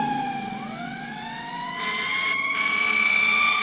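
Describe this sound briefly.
Fire truck siren wailing.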